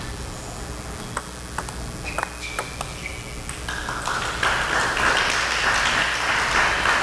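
Table tennis ball clicking off paddles and the table in a short rally of a few hits, then spectators applauding from about three and a half seconds in, louder than the rally, as the point is won.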